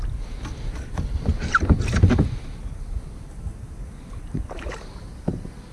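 Knocks and bumps on a plastic fishing kayak as the angler handles the rod, over a low wind rumble on the camera microphone. The knocks come thick for about three seconds, then thin out to a few scattered taps.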